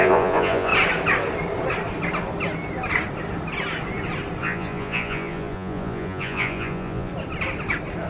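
A flock of birds chirping and calling in many short, irregular calls. They are busiest over the first half and thin out later.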